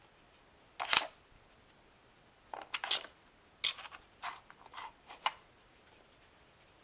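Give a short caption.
Sliding blocks of a wooden Nina Ottosson Dog Brick puzzle board clacking and knocking as a dog nudges and paws them in search of treats: about a dozen short, irregular clacks, some in quick pairs.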